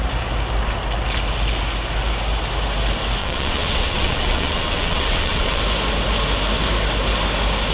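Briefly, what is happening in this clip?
Land Rover Discovery wading through a flooded, muddy trail: engine running and water washing around the wheels, with wind noise on the microphone.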